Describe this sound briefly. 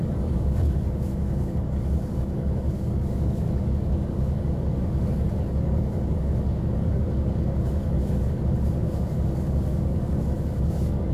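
Steady low rumble of a moving vehicle, holding even throughout.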